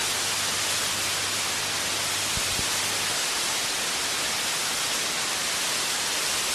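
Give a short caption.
Analog television static: the steady hiss of a set receiving no signal.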